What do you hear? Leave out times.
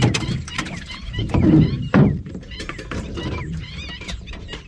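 Knocks and thumps on a wooden boat.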